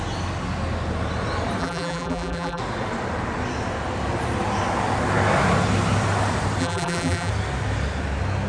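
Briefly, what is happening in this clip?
Outdoor background.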